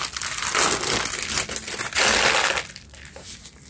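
Clear plastic packaging bag crinkling and rustling as a white fabric softbox diffuser cloth is taken out of it, loudest a little past two seconds in, then dying down about three seconds in.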